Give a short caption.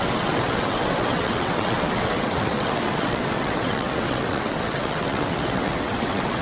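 Muddy river in flood rushing past: a steady, unbroken rush of water.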